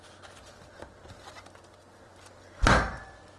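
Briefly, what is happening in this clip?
Bread dough being kneaded by hand on a bamboo cutting board.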